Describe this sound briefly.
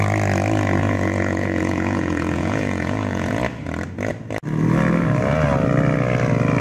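Trail motorcycle engines revving hard under load as the dirt bikes climb a steep dirt hill, the pitch repeatedly rising and falling with the throttle. The sound breaks off sharply a few times.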